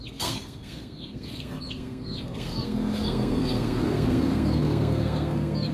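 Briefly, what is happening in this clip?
Young chicks peeping: many short, high cheeps with a falling hook, repeating over and over, over a low steady rumble.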